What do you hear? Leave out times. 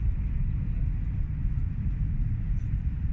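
Steady low rumble of a CR400AF Fuxing high-speed train's passenger cabin at a cruising speed of about 348 km/h.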